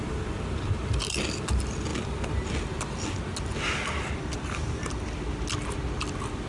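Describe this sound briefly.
Someone chewing a ripple-cut potato chip, with crisp crackles and several louder crunches.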